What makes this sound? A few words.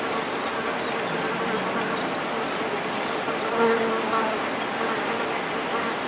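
flying insect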